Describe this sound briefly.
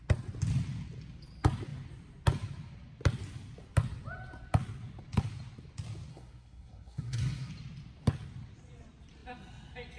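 A volleyball being struck and bouncing on the court.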